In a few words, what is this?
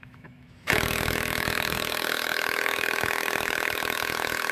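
impact wrench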